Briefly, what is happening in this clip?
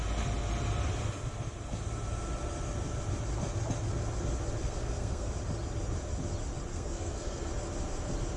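A regional passenger train running past on the station tracks.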